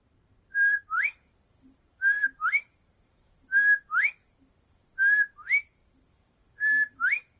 Sound effects > Animals
A bobwhite. Human imitation.